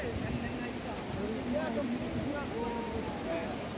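Steady rushing of a large waterfall, with faint voices of people talking over it.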